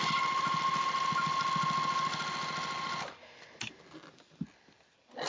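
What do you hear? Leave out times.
Sewing machine stitching a basting seam in two runs with a pause between them. Each run starts with a rising motor whine, settles into a steady fast stitching rhythm.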